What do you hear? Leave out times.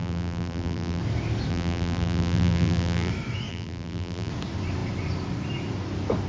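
Outdoor background.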